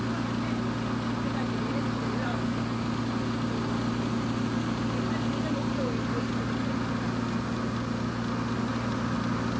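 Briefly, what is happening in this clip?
A boat's engine running steadily under way, a constant low drone, with the wake's water rushing behind the stern.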